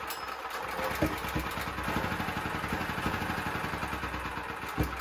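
A Honda GX270-clone single-cylinder engine on a portable generator, converted to run on propane, starts right away and runs steadily. It is already warm, with the choke off. A brief spike in the sound comes about a second in and again near the end.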